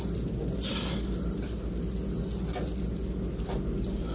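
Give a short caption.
Metal tongs lifting saucy beef and broccoli out of a cast iron Dutch oven, with a few light clicks and wet drips, over a steady low hum.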